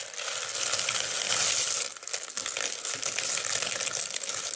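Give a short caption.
A large heap of mostly plastic sewing buttons stirred, scooped and let fall through fingers in a wooden bowl.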